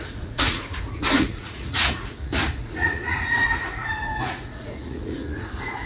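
A rooster crowing faintly, a long call starting about halfway through and another beginning near the end. Before it, a string of sharp taps comes roughly twice a second.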